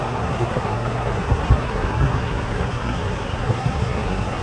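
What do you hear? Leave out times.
Steady road traffic and vehicle rumble with wind on the microphone.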